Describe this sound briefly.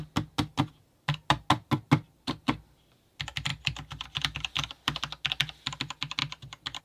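Keys of a Blackmagic DaVinci Resolve Speed Editor editing keyboard being pressed: a run of separate clicks, a short pause.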